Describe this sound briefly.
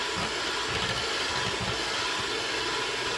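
Electric hand mixer running steadily, its beaters whipping egg whites and egg white powder in a stainless steel bowl.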